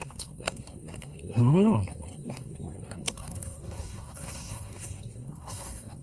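A man chewing and lip-smacking close to the microphone while eating rice and cooked bird meat with his fingers, with many small wet clicks. About one and a half seconds in he gives a loud, short hummed "mmm" that rises and falls in pitch.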